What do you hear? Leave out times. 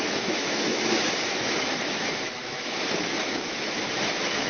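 Heavy tropical downpour, a dense steady hiss of rain on the tracks and platform roof, as a former JR East 205 series electric commuter train rolls in alongside the platform. The rain is the loudest sound throughout.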